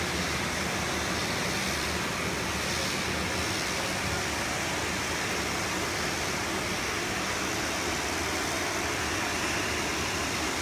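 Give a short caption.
Twin turboprop engines of a Dornier 228 running as the aircraft taxis, a steady loud rushing noise over a low hum.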